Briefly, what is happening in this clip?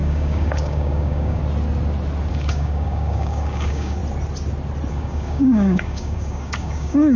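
A woman eating a freshly peeled mandarin, with a few faint mouth and peel ticks over a steady low background hum.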